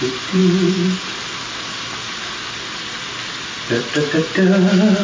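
Ribeye steak frying in butter and olive oil in a stovetop pan, a steady sizzle. A man's voice sounds briefly over it at the start and again about three and a half seconds in.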